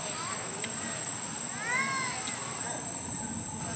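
Baby macaque crying: one rising-and-falling cry about two seconds in, with a few fainter short calls around it.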